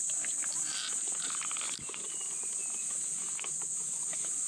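A steady, high-pitched chorus of insects, with scattered light clicks and rustles as a hand picks through a plastic tub of shrimp bait.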